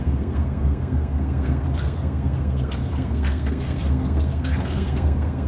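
Water poured from a metal hand-washing cup over hands into a basin for ritual hand washing, splashing and dripping in many short spurts from about one and a half seconds in, over a steady low hum.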